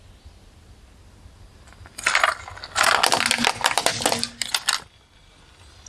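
Plastic toy police car cracking and snapping as a car tyre rolls over and crushes it: a short crackle about two seconds in, then a dense run of sharp cracks and snaps for about two seconds that stops abruptly.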